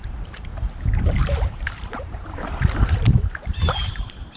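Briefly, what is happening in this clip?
Kayak paddle strokes on calm water: the blade dipping and swishing, with water dripping off it between strokes.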